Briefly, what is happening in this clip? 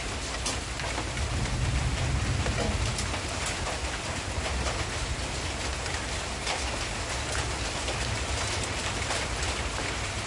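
Steady rain falling.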